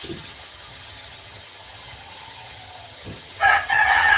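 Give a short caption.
Pork pieces sizzling as they fry in a wok over a wood fire, with scattered clicks and scrapes of a metal spatula against the pan.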